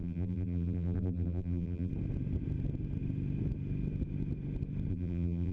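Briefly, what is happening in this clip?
Harley-Davidson Sportster Iron 883's air-cooled 883 cc V-twin running steadily at road speed, heard from the rider's seat. Its pitch shifts slightly a few times.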